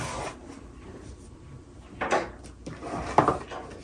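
Stiff cardboard gift box being handled for opening: a ribbon rustles off it, then the box scrapes and rubs briefly, with a couple of light knocks of cardboard on the table.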